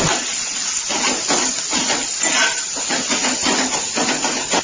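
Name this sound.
frying food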